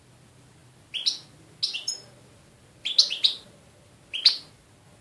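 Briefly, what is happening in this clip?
European goldfinch singing: short, high chirps in quick clusters.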